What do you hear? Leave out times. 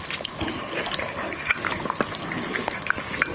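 Wet, sticky squelching and smacking as gloved hands pull apart a sauce-coated braised pork trotter, with many small clicks and crackles.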